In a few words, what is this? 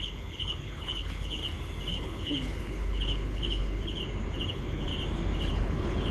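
cricket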